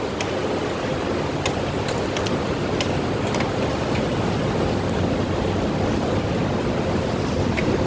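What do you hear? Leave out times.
Steady industrial background noise inside a large factory warehouse, with a faint steady tone and a few sharp clicks.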